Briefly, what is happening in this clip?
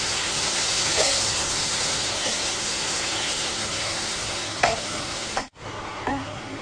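Chicken curry sizzling and bubbling in a nonstick pan, just thinned with a cup of water.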